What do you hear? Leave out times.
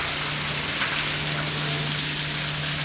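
Hot oil sizzling and bubbling steadily around flour-coated chicken drumsticks deep-frying in a wok, during the short first fry that sets the crust. A steady low hum runs underneath.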